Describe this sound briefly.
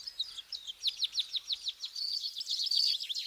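Several songbirds singing and twittering at once, a chorus of short whistles and trills.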